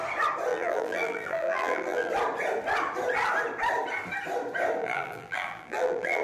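Several dogs barking and yelping over one another without a break: kennelled dogs worked up at the sight of another dog loose with a ball.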